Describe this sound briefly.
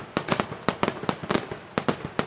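Daytime fireworks.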